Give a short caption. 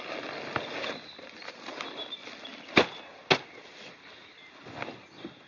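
Canvas duffel bag and a folded tarp rustling and crinkling as the tarp is pulled out of the bag by hand and laid down.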